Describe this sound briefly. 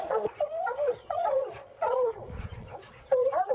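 Hounds baying repeatedly at a treed mountain lion.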